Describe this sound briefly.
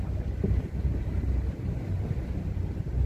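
Motorboat under way, its engine a low steady rumble beneath wind buffeting the microphone.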